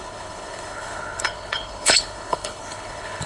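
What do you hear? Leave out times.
A crown cap is prised off a glass ale bottle with a bottle opener: a few sharp metallic clicks and snaps.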